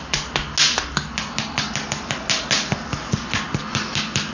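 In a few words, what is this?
hand slaps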